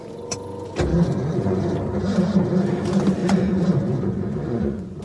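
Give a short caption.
The starter cranks the cold, propane-fuelled Ford 460 V8 in a cold-start attempt.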